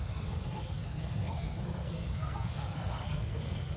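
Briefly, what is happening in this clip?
Steady high-pitched drone of insects over a low steady rumble.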